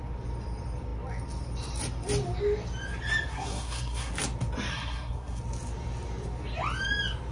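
A serrated knife sawing at a large raw potato on a countertop, with a few faint scrapes and knocks over a steady low hum. Near the end a voice gives a short rising-and-falling whine.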